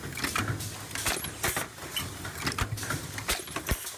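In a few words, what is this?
stamping press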